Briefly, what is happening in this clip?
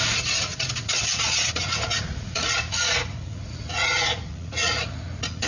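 Liquid from a can hissing and sizzling on a hot griddle.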